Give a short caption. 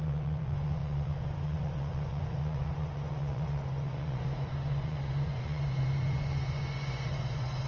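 A steady low hum.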